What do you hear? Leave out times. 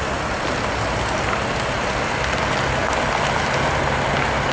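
Koleje Śląskie electric multiple unit approaching.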